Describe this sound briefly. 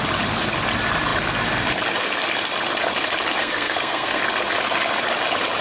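Mutton curry bubbling steadily at the boil in a large metal pot.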